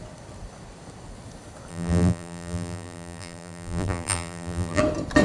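Cookware and utensils being handled on a kitchen counter as cooking begins. A soft brushing noise comes about one and a half seconds in, then a few light knocks and clinks near the end.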